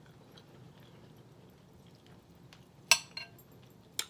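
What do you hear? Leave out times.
Close-up eating sounds of smoked turkey wing and cabbage: wet chewing and mouth noises, with scattered sharp clicks and clinks of a fork against a glass bowl.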